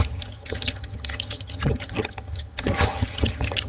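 Rustling and crinkling of cloth rubbing against the handheld camera's microphone, with scattered clicks and one sharp knock a little under two seconds in.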